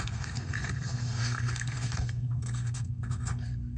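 A pen scratching as numbers are written by hand, with a few light clicks and taps, over a steady low hum.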